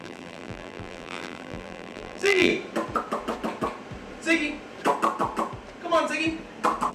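A man's wordless vocal sounds, short calls with rapid rattling clicks, coaxing a young crocodile toward him; they start about two seconds in after a quieter stretch.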